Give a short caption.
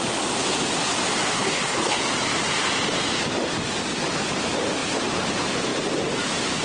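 Rough surf breaking and washing up a sandy beach, churned up by an approaching hurricane, with strong wind buffeting the camcorder microphone. The noise is steady and continuous.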